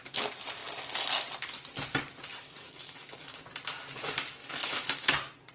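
Packaging crinkling and rustling as it is handled, in a run of irregular bursts with the sharpest one a little after five seconds in.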